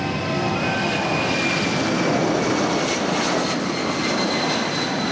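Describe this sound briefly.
Boeing C-17 Globemaster III's four Pratt & Whitney F117 turbofans on a low, gear-down pass.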